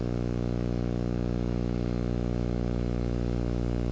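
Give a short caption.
Steady electrical mains hum on the soundtrack of an old videotape: a low buzz of evenly spaced tones that holds unchanged, with a faint thin high whine above it.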